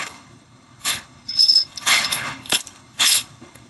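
Sharp metallic clicks and clatter of Smith & Wesson M&P Shield pistol parts (slide, barrel, recoil spring) being handled and fitted together. The loudest clicks come in the middle and shortly before the end, some with a brief high metallic ring.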